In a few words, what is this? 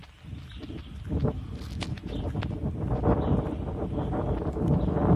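footsteps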